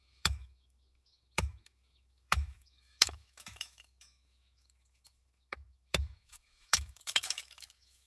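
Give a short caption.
Hatchet splitting firewood into thin kindling on a wooden chopping block: sharp knocks and cracks as the blade strikes and the wood splits.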